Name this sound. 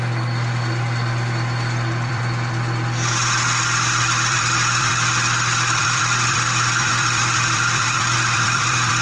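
lathe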